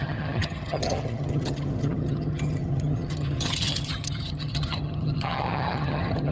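Wet shrimp tipped into a plastic basket with crackling, splattering rattles, about three times, over the steady low hum of a running boat motor.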